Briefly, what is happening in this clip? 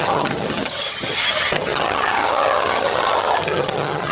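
Skateboard wheels rolling over rough concrete, with sharp cracks of the board hitting the ground.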